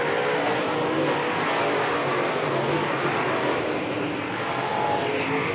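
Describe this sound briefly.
A pack of dirt late model race cars running at racing speed, their V8 engines making a steady, dense din.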